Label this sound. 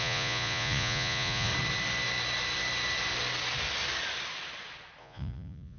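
drill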